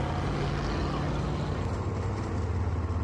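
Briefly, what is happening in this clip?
Car engines running and revving as cars drive past one after another.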